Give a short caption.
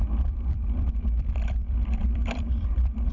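Mountain bike rolling over a dirt singletrack, with a steady low rumble of wind buffeting the handlebar-mounted camera's microphone, tyre noise on the dirt, and scattered clicks and rattles from the bike over bumps.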